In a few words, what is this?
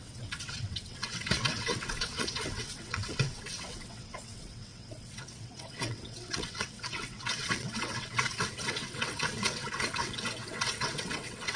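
dog drinking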